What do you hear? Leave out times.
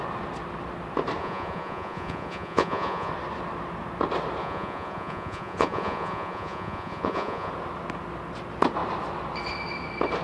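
Tennis balls struck by racket in a baseline rally.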